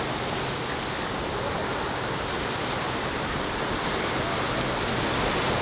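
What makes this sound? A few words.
ocean surf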